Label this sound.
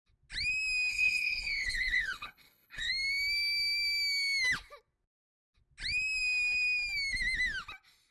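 scream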